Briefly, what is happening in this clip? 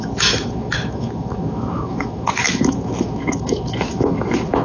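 A person chewing a mouthful of food close to the microphone, with a scatter of sharp clicks and taps.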